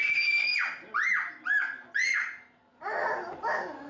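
A toddler's excited high-pitched squeals: one long held shriek, then three short squeals that rise and fall, with a lower voice near the end.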